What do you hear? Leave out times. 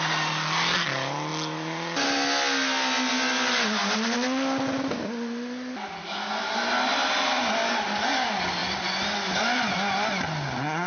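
Rally cars at full stage speed, engines revving high and dropping again and again as they shift gears and brake for corners.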